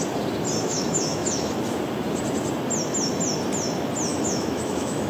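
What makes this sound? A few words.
bird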